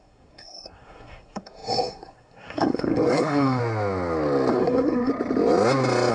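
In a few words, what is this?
dirt bike engine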